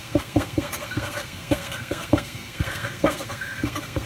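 Sharpie marker writing on paper: an irregular run of short strokes as the letters are drawn.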